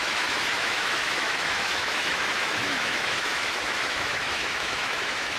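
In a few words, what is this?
audience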